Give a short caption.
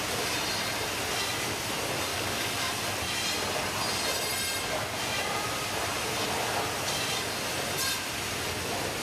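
Fish processing machine and plastic modular conveyor belt running steadily: a continuous mechanical clatter and hum, with faint high squeaks now and then.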